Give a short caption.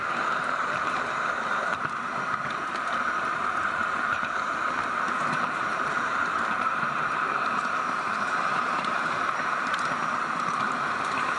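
LGB garden-railway train running steadily along the track, its wheels and motor making a continuous rolling, whirring noise, heard from a camera riding on the train.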